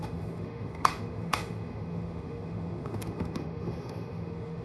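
Plastic Blu-ray cases being handled: two sharp clicks about a second in as a case snaps shut, then a few lighter clicks, over the steady hum of a ceiling fan.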